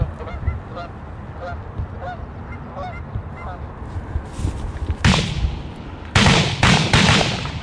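Flock of geese honking overhead, short calls repeated several times a second, then a volley of shotgun blasts from hunters firing on them, about six shots in quick succession starting about four and a half seconds in and drowning out the calls.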